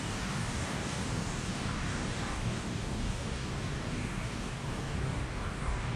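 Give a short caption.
Rushing water by a garden pond.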